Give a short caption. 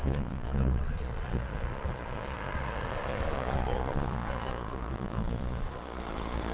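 Wind noise on the microphone of a camera on a moving bicycle, with road traffic passing alongside and a few brief clicks.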